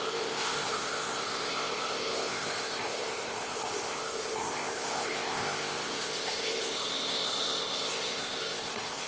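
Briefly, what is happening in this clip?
Hoover WindTunnel Lite upright vacuum cleaner running steadily on carpet, its motor giving a constant whine over the rush of air. Its brushroll belt is shot.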